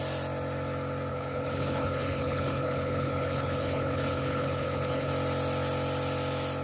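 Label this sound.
spray gun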